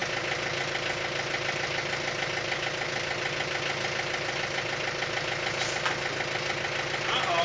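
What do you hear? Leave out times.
John Deere 110 backhoe loader's diesel engine idling steadily.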